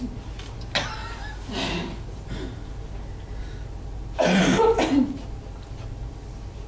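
A person coughing: a smaller cough about half a second in, then a louder burst of several coughs about four seconds in.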